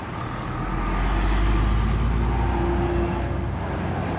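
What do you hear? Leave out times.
Road traffic passing close by: car and lorry engines with tyre noise.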